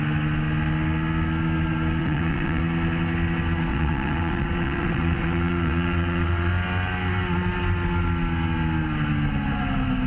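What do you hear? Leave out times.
Suzuki GSX-R600 K4's inline-four engine running on board at speed.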